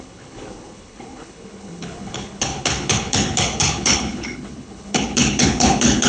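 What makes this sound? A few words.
hammer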